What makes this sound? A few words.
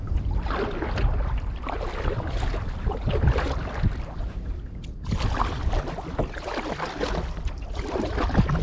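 canoe paddle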